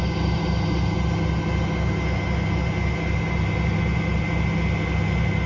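Daewoo DWD-FT1013 front-loading washing machine running with its drum spinning: a steady motor hum with a low throb about four times a second and a thin high whine that grows a little stronger about one and a half seconds in.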